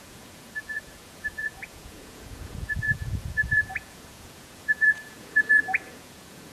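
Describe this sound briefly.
Male crested bellbird calling.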